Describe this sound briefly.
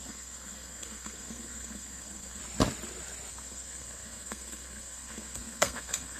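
Insects shrilling steadily in a high, even tone.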